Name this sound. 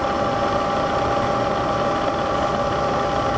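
milling machine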